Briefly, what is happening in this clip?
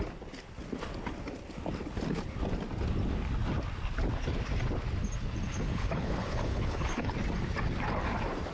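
Wind buffeting the microphone on a mountain bike running down a dirt trail.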